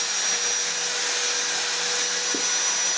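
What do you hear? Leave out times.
Handheld electric rotary grinder running without a break as its burr bit carves a wooden figure. It makes a high, even whine over a hiss.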